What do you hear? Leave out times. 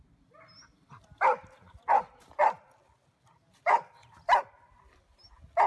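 A dog barking.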